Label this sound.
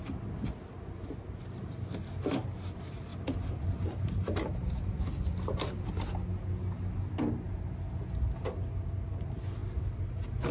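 hand tools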